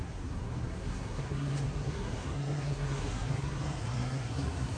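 Road traffic passing close by: a steady engine hum that slowly grows louder.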